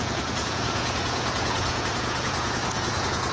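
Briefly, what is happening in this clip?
Tubewell pump engine running steadily while its water gushes into the concrete tank.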